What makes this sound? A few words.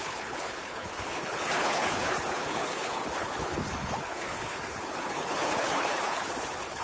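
waves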